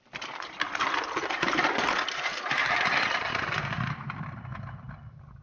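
Die-cast toy cars and a toy train rolling down a plastic ramp track and out across a laminate floor: a continuous rattling rumble full of small clicks that starts suddenly and fades away near the end as they roll to a stop.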